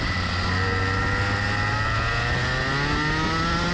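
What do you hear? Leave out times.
Rotax Max 125 cc single-cylinder two-stroke kart engine heard onboard at race pace, its pitch climbing steadily through each straight and dropping away into the corners, about three runs up the rev range with two drops.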